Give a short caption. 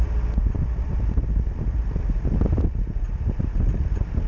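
Wind buffeting the microphone of a camera mounted on a moving classic Mercedes-Benz, over the car's engine running.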